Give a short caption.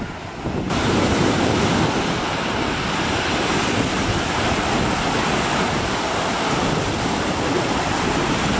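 Waves washing onto a sandy shore, mixed with wind buffeting the microphone.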